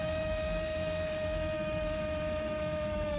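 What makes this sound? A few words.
commentator shout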